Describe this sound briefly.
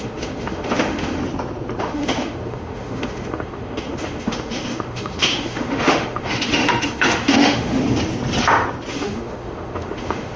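Kitchen clatter of dishes and utensils being handled.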